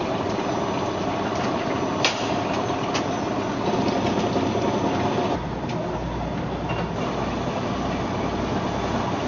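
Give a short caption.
APACK automatic batter-depositing and baking machine running.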